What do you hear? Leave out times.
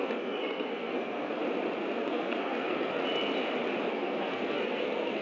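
A loud, steady rumbling noise with no break.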